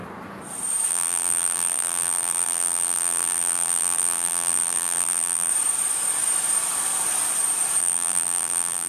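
Steam locomotive venting steam in a loud, steady hiss with a thin high whistle in it, starting suddenly about a second in.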